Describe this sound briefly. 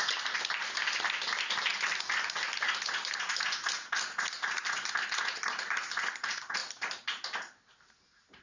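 Audience applauding, many hands clapping fast.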